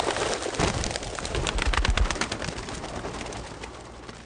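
Pigeons flapping their wings in a flurry of sharp wingbeats, strongest about two seconds in and dying away near the end.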